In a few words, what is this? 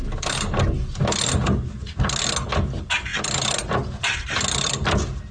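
ratchet wrench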